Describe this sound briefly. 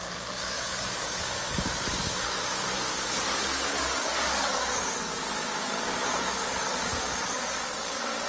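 Multirotor agricultural spraying drone flying overhead.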